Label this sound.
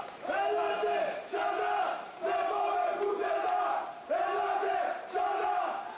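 crowd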